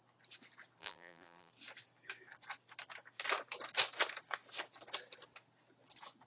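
Light, irregular clicks and scratchy rustles of hands working at a desk, over a faint steady low hum.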